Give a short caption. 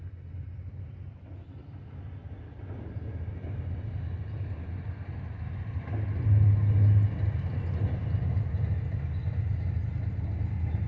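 Diesel locomotives of an approaching freight train, a low rumble that grows steadily louder as the train draws nearer.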